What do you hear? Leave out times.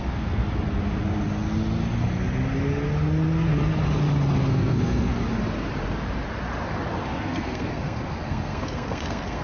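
Road traffic on a seaside road: a steady hum of cars.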